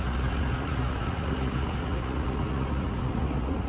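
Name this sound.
truck engine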